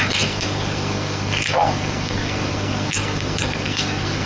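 Metal PL connector on a short coax jumper cable being handled in the fingers: a few light metallic clicks and clinks with a brief ring, the clearest two about three seconds in, with soft handling rustles between.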